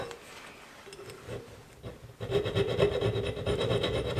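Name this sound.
metal file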